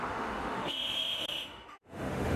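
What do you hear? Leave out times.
Busy street traffic noise, broken into three sections by abrupt cuts.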